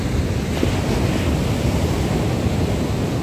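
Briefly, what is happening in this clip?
Surf breaking and washing up a sandy beach, with wind buffeting the microphone.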